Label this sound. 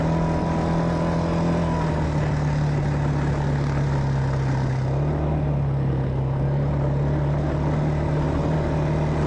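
ATV engine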